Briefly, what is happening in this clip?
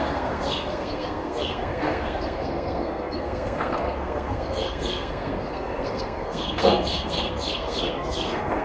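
Small birds chirping repeatedly in the background, over a few sharp knocks.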